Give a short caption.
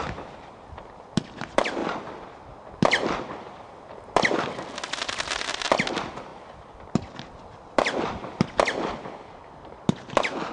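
Single-ignition firework cake firing a continuous barrage.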